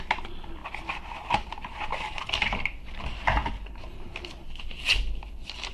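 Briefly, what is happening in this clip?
Small plastic dropper bottles from a Vallejo paint set and their cardboard box and paper leaflet being handled on a table: irregular clicks and knocks as bottles are set down, with crinkling and rustling of the packaging.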